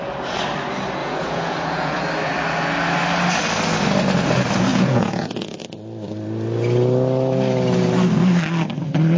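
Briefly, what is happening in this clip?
Rally cars at full throttle on gravel stages, engines repeatedly revving up and dropping back through gear changes, with loose gravel and dirt noise under the tyres.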